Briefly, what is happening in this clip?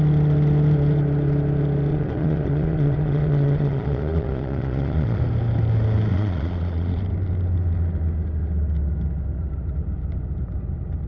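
Motorcycle engine running under way on a winding road.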